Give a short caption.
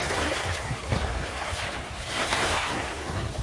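Shallow water sloshing and splashing around wading legs and a wooden dinghy's hull as the boat is walked in and hauled onto its trailer.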